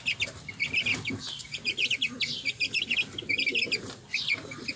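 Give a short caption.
Young chicks peeping almost without pause in fast, high cheeps, while a Herati hen clucks low among them. Sharp taps scattered throughout are beaks pecking at feed on a concrete floor.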